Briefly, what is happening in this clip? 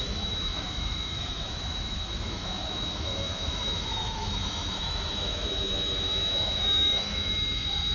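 Eachine E129 micro RC helicopter's small electric motor and rotor whining at a steady high pitch.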